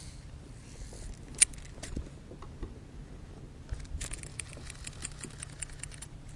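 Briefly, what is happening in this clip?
Gear being handled aboard a fishing kayak.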